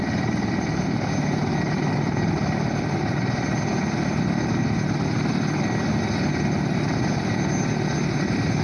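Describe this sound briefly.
Mil Mi-35 attack helicopters taxiing, their twin turboshaft engines and turning main rotors running loud and steady, with a high turbine whine over the rotor noise.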